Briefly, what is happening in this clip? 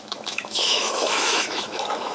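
A person chewing and biting red-braised pig trotter close to the microphone: irregular wet smacking and small sharp clicks.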